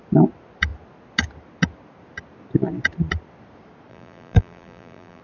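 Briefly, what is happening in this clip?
Taps and clicks of a stylus and fingers on a laptop's touchscreen: about ten sharp, separate clicks at uneven intervals, with two duller knocks among them.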